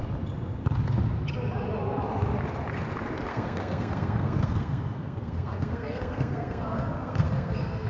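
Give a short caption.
Volleyball rally in a large indoor hall: the ball is struck again and again with sharp smacks.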